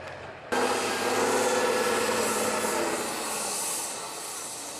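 Off-road trial truck engine running hard under load, rough with a strong hiss over it, starting abruptly at full loudness about a second in after a quieter low engine hum.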